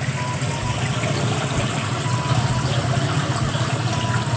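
Steady hum of a fish-tank water pump, with water churning and splashing where its outlet and aeration stir the surface.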